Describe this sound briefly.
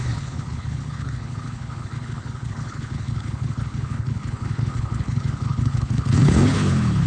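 Cruiser motorcycle engine idling and being revved in repeated quick throttle blips, the pitch rising and falling with each one.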